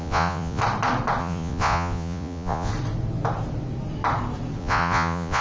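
Chalk on a chalkboard while words are written: about a dozen short, sharp strokes and taps at an uneven pace.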